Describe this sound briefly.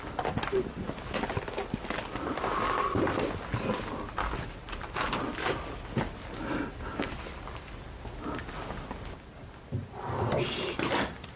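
Footsteps crunching over weeds and debris on a concrete floor, with many small irregular clicks and crackles.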